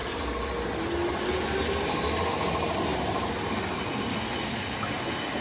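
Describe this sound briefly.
Nagano Electric Railway 3500 series electric train (ex-Hibiya Line stock) pulling away from the platform.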